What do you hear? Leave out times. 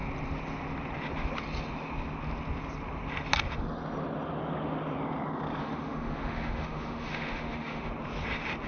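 Wind on the microphone over small waves lapping around a wading angler, with a steady low hum underneath.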